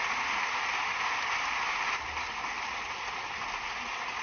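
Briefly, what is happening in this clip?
A large audience applauding.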